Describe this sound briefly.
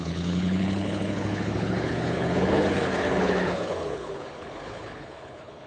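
Mercedes-Benz off-road trial truck's diesel engine revving hard under load as the truck climbs a steep dirt mound.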